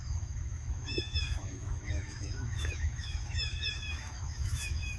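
Outdoor forest ambience: two short bunches of high chirping calls, about a second in and again near four seconds, over a steady thin high insect whine and a low rumble on the microphone.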